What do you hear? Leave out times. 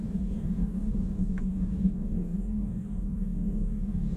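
Vehicle engine running with a steady low hum and rumble, heard from inside the cab as it drives.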